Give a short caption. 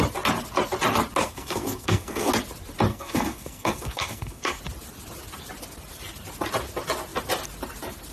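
A cat scratching at a cardboard box with its claws.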